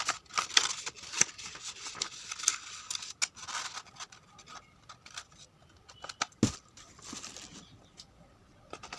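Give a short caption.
Stiff red paper rustling and crinkling as it is bent and rolled into cones, with a few sharp clicks of a small stapler fastening the seams.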